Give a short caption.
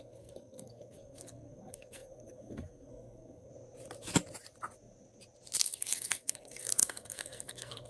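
Slime being squeezed by hand and poured from bottles and a cup into a glass bowl: sticky crackling and squishing in irregular bursts, with two sharp clicks, over a faint steady hum.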